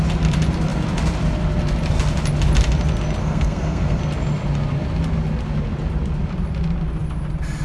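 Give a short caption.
Scania DC9 diesel engine of a Scania L94UB single-deck bus heard from inside the saloon.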